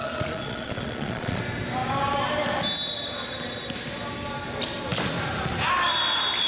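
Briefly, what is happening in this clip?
Indoor volleyball game in a gymnasium: players shouting and calling, the ball struck and bouncing on the hardwood floor.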